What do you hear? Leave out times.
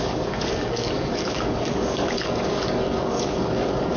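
Whisk stirring spinach and sun-dried tomatoes through a thick cream sauce in a skillet: soft wet squelching with irregular light clicks of the whisk against the pan.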